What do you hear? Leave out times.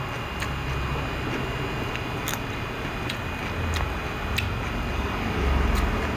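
Close-up eating sounds: chewing and slurping of rice noodles, with scattered sharp clicks of chopsticks against the bowl.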